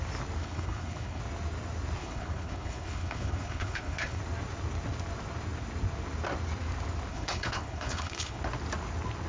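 A steady low rumble with scattered sharp clinks and clacks: one about four seconds in, one about six and a half seconds in, and a quick run of three about seven and a half seconds in.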